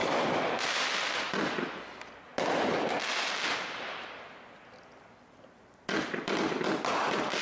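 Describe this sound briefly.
Aerial fireworks shells bursting one after another, each sudden bang trailing off in a fading crackle.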